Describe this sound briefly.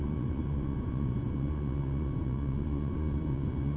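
A Boeing 737 MAX 8's CFM LEAP-1B turbofan engines heard from inside the cabin in the climb after takeoff: a steady roar with a steady high whine on top.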